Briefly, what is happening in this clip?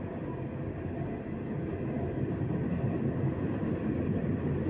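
Freight train of boxcars and covered hoppers rolling past close by.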